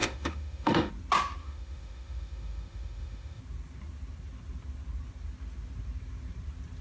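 A quick run of mechanical clicks and clunks from a Fisher Studio-Standard cassette deck as the cassette is seated and the piano-key transport buttons are pressed to start playback of a cassette with a freshly replaced pressure pad; the last clunk rings briefly. After that only a faint steady low hum.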